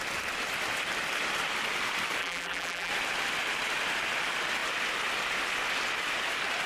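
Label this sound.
applause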